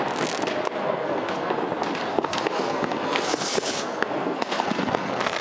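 Fireworks going off continuously: a dense run of sharp cracks and bangs, with rushes of hiss about half a second in and again around three and a half seconds in.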